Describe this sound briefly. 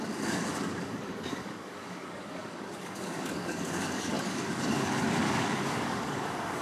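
Freight train's tank cars and flatcars rolling past, steel wheels clacking over the rail joints, with stretches of high-pitched wheel squeal that come and go.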